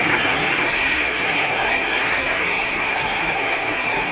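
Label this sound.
jet airliner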